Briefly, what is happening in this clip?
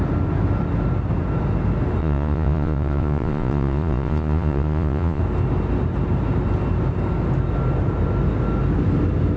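Steady cabin noise of an Airbus A320-family jet airliner in flight: a low rumble of engines and airflow with a faint, thin whine held over it.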